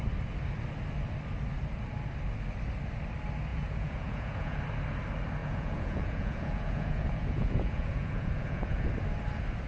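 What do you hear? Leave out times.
Low, steady rumble of ship engines as a large container ship gets under way.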